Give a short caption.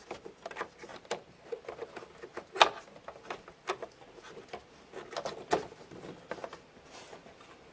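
Scattered light clicks, knocks and rustles of hands handling plastic grille trim and sensor wiring under a car, close to the microphone.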